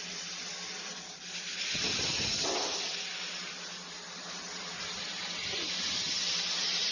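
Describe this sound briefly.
Robot-mounted laser cutting head cutting sheet metal: a steady hiss of assist gas jetting from the nozzle, swelling and fading as the head moves around the part, over a steady low hum.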